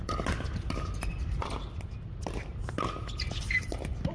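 Pickleball rally: hard paddles striking a plastic pickleball, a string of sharp pops coming irregularly, about one or two a second.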